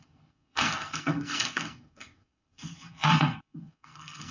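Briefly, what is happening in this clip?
Skins being peeled and pulled off soft roasted red bell peppers on crinkly baking paper: soft tearing and rustling with small clicks of knife and chopsticks.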